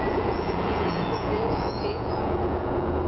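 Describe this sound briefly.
DAF DB250LF double-decker bus with a Voith three-speed automatic gearbox running, heard from inside the passenger saloon: a steady loud diesel drone.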